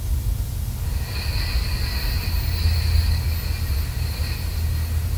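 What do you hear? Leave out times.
Slow, deep breaths drawn through one nostril in alternate-nostril breathing (nadi shodhana).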